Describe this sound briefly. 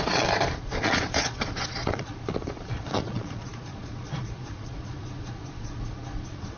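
Molnija 3602 18-jewel pocket-watch movement being pressed into a polystyrene foam block.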